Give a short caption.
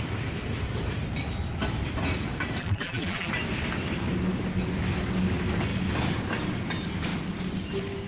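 Freight train's covered hopper cars rolling past at close range: a steady rumble of steel wheels on rail with a constant clatter of clicks and knocks.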